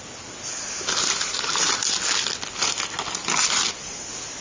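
Plastic sticker-pack packaging crinkling as the packs are handled and shuffled, in a flurry of sharp crinkles from about half a second in to about three and a half seconds in, then softer rustling.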